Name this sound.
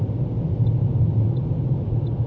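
car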